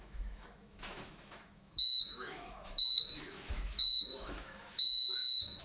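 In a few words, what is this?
interval timer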